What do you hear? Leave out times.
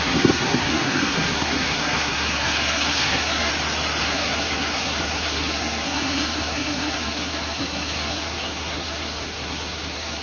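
Caterpillar motor grader's diesel engine running steadily close by.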